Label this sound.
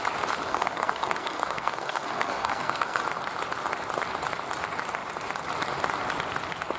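applause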